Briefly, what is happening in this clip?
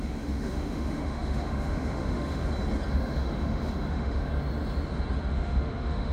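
BNSF diesel locomotives' horn.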